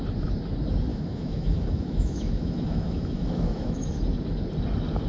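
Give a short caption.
Outdoor ambience.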